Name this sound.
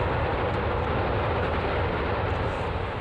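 jet airliner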